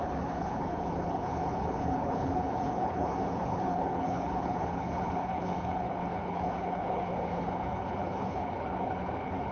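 Kawasaki C151 metro train heard from inside the carriage as it runs through a tunnel. There is a steady rumble of wheels on rail with a persistent high ringing tone, and faint clicks recur about once or twice a second.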